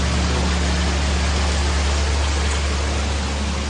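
Koi pond filtration system running: a steady low pump hum under a constant rushing hiss of moving, aerated water.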